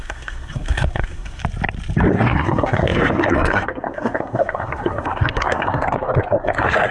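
Underwater sound through a GoPro's waterproof housing: scattered clicks and knocks, then from about one and a half seconds in, steady bubbling and gurgling as air bubbles stream past the camera.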